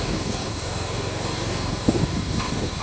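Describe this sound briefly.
A vehicle's engine running steadily at low speed as it travels along a rough road.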